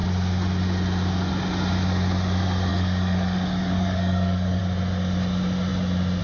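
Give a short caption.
Tracked rice combine harvester running steadily as it cuts and threshes, its diesel engine a deep steady drone under the clatter of the machinery.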